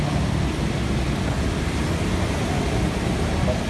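Steady low rumble of motor vehicle engines and road traffic.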